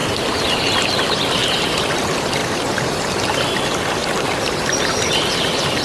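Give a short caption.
Steady hissing outdoor background noise.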